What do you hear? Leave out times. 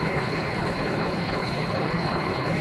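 Boeing 777-300ER's GE90-115B turbofan engines running at climb power just after take-off, heard inside the cabin: a steady rushing engine and air noise with a faint high whine over it.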